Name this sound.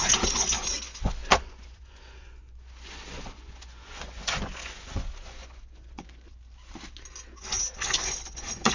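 reciprocating saw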